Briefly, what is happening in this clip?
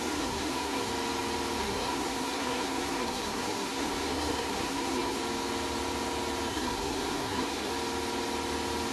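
Vapor blasting: the steady hiss of a compressed-air and water-slurry jet from a 3D-printed blast gun with a ceramic nozzle, working over a part inside a stainless blast cabinet, with a steady machine hum underneath.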